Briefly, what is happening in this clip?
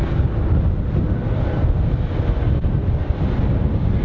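Wind buffeting the microphone. Under it, the drone of a Bayliner 245 sports cruiser's MerCruiser 5.0-litre V8 sterndrive running at planing speed.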